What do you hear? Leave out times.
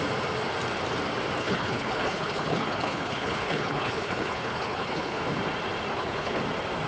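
Class 60 diesel locomotive with its Mirrlees eight-cylinder engine running as it hauls a hopper train slowly past, its sound growing steadily louder as it draws level. A steady whine sits over the engine noise for the first two-thirds.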